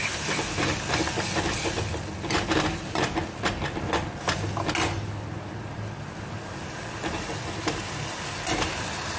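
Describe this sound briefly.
Spiced tomato masala sizzling in a steel kadai over a gas flame.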